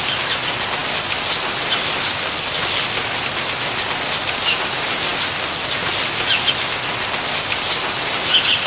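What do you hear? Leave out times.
Steady rain falling, an even hiss.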